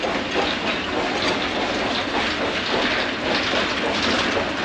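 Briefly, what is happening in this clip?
Narrow-gauge freight cars and a caboose rolling past on steel wheels: a steady rolling rumble with scattered clicks as the wheels cross the rail joints.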